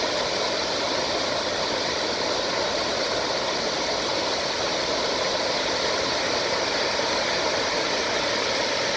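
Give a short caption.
Water spilling over a low-head river dam: a steady rush of falling water with no let-up.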